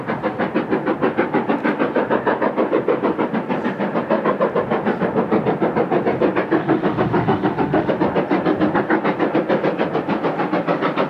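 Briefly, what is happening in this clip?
LNER B1 class two-cylinder 4-6-0 steam locomotive working hard under load, hauling a five-coach train, its chimney exhaust beating in a steady, rapid, even rhythm.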